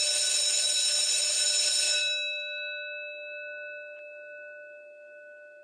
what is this
Made from recording an actual school bell.
school, bell, ring